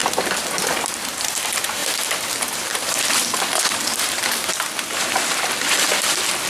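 Nylon tent fabric rustling and crinkling as it is handled and lifted onto a tent pole, with scattered sharp crackles and a louder rustle about three and a half seconds in.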